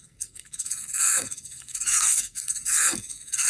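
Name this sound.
servo motor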